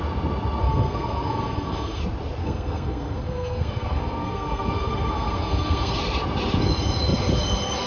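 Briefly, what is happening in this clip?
Alstom Metropolis metro train departing and running past.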